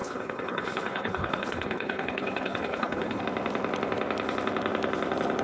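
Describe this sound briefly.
A distant truck's diesel engine running with a fast, even pulse. It grows slightly louder.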